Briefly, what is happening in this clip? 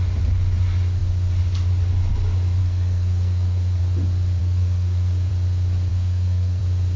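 A steady, loud low hum.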